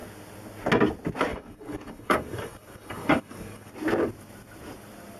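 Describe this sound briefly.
Scattered knocks and bumps of things being handled in a small boat cabin, a few of them sharp, over a steady low hum.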